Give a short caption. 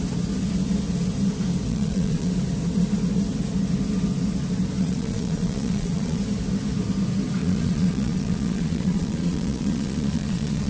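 Steady low hum of commercial kitchen equipment, with a few light clicks and knocks from buns and squeeze bottles being handled.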